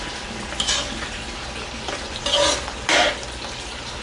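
A metal spatula stirring thick spaghetti sauce in an aluminium wok, scraping and knocking against the pan, with one sharp clank about two and a half seconds in and a few lighter knocks.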